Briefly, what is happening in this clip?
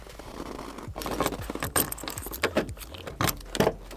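Keys jangling and sharp clicks and rattles as the van is unlocked and entered.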